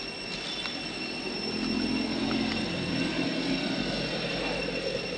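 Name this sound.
engine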